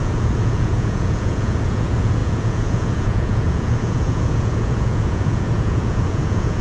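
Steady rush of water pouring through a dam spillway, an even wash of noise with a strong low rumble.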